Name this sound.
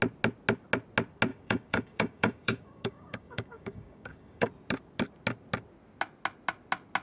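hammer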